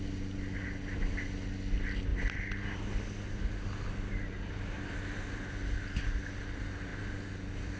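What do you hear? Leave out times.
Steady hum of the towing motorboat's engine heard from behind on the tow line, with low wind rumble on the microphone and the hiss of water rushing under the board.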